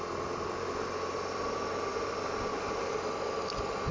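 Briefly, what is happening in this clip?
BMW R1200RT motorcycle's boxer-twin engine running steadily while cruising, mixed with wind noise.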